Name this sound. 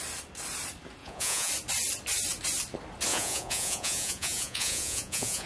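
spray can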